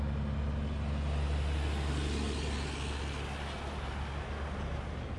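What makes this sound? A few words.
truck engine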